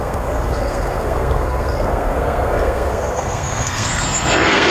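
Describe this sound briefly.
Twin-engine jet airliner passing low overhead on approach: loud engine noise with whines falling in pitch.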